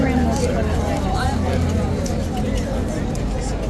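Chatter of people talking, with a low steady rumble underneath.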